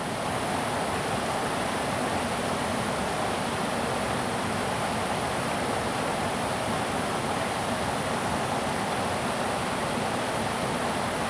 玉門關, 種瓜坑, Puli Township - small waterfall
streams, small waterfall
Zoom H2n MS+ XY
Nantou County, Taiwan, 18 May 2016